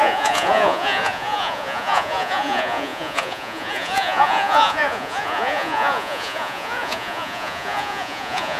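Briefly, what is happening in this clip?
Several people's voices talking and calling out over one another throughout, with no words clear enough to make out.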